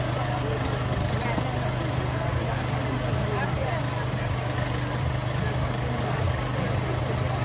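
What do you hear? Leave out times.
Busy market ambience: many voices talking over one another, with a steady engine hum underneath.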